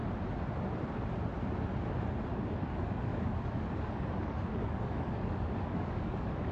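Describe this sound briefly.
Mountain river rushing over rocks.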